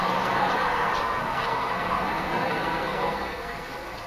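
Steady background street noise, a hum of traffic, easing off near the end.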